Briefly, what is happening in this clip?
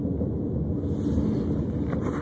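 Car running down the road, heard from inside the cabin: a steady low rumble of engine and tyres.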